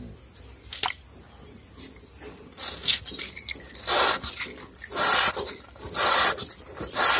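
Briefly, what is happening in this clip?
Short hisses of an aerosol wound spray being sprayed onto a cow's wound.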